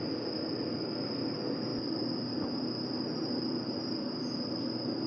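Induction cooktop running with a steady high-pitched whine over a low hum, heating a pot of boiling udon and a pan of frying oil. A few faint ticks come about three and a half and four and a half seconds in.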